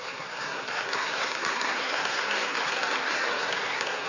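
Audience applauding in a large hall, building up about a second in and then holding steady.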